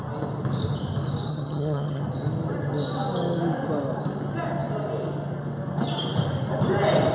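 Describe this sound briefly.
A basketball being dribbled on a gym floor during play, with repeated sharp bounces and short high sneaker squeaks, echoing in the hall over spectators' chatter. A steady low hum runs underneath.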